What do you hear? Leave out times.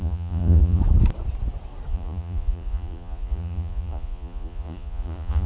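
Wind buffeting the action camera's microphone on an open boat deck.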